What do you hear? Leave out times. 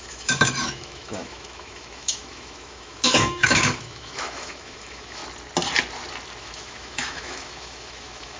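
Linguine and littleneck clams sizzling in a hot skillet while being tossed with metal tongs. The tongs click and scrape against the pan again and again over the steady sizzle.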